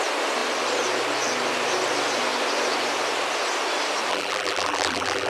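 Steady rushing hiss of a huge flock of European starlings in murmuration, the sound of thousands of wings, with a few faint high chirps scattered through it. It cuts off abruptly at the end.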